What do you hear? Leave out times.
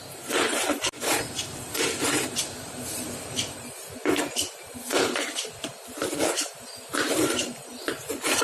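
A kitchen knife cutting mango flesh into cubes, the blade tapping irregularly on the plate underneath with a dozen or so sharp clicks.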